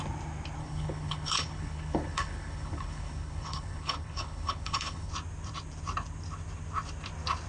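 Irregular light clicks and taps of a screwdriver and metal fastener as a screw is worked into a storm-door screen's hardware, over a steady low hum.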